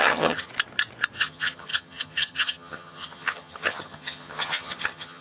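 Irregular sharp metallic clicks and light knocks, several a second, from the loose metal parts of an old two-stroke bicycle engine kit being handled and turned over, with a brief rustle at the start.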